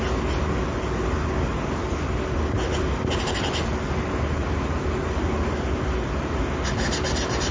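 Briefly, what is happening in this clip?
Sharpie marker tip scratching on lined paper in quick back-and-forth strokes as it fills in a small dark area. It comes in several stretches of scratchy hiss.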